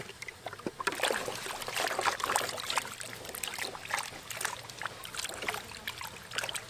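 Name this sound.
water splashing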